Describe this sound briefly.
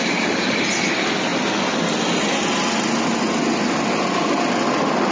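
Steady, even background noise with no distinct events, like road traffic.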